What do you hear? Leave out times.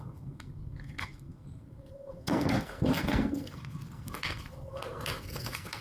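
Gloved hands handling a plastic phone-charger housing and its small parts: irregular clicks and knocks.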